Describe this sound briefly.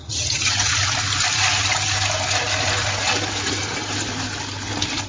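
Warm milk poured in a steady stream from a large pot into a smaller pot holding yogurt starter.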